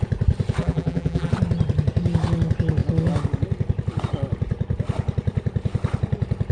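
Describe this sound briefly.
A small engine running steadily at a constant speed.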